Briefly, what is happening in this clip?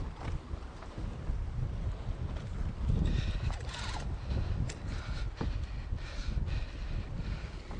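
Wind buffeting the microphone in low, rumbling gusts over the wash of the sea against a boat's hull.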